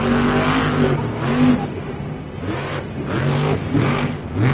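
Monster truck's supercharged V8 revving hard on the dirt, in a long burst of throttle and then several shorter rising-and-falling blips.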